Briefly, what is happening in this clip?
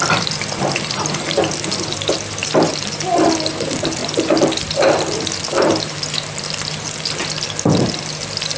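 Sliced red onions sizzling in hot oil in a wok, a steady hiss.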